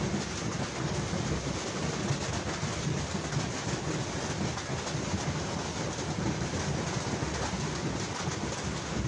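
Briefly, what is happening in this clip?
Heavy hailstorm: hail and rain pelting down hard, a loud, dense, steady hiss.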